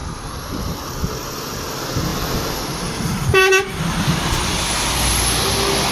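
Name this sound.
truck horn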